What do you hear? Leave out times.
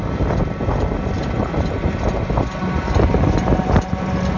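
Claas Jaguar forage harvester and tractors running steadily while chopping grass, a continuous machine drone with a high whine, with wind buffeting the microphone.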